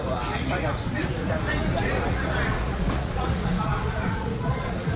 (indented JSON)
{
  "title": "楊梅第二公有市場, Yangmei District - Walk in the market",
  "date": "2017-01-18 12:23:00",
  "description": "Walk in the market",
  "latitude": "24.91",
  "longitude": "121.15",
  "altitude": "179",
  "timezone": "Asia/Taipei"
}